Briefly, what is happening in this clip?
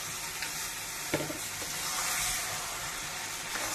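Marinated mutton sizzling as it goes into hot oil with fried onion and whole spices in a pressure cooker.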